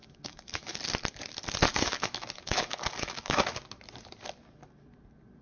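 Foil trading-card pack wrapper being torn open and crinkled by hand: a dense crackling that starts under half a second in and stops about four and a half seconds in.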